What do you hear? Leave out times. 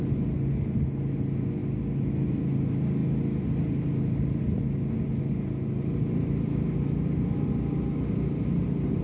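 RIB boat's engine running steadily under way, with low rumble from the hull on the water.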